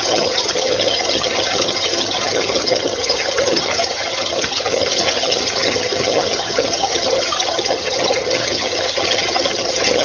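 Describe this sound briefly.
Small plastic-bottle tabletop fountain running: water falling in three thin streams from the cut bottle into the basin below, a steady splash of running water.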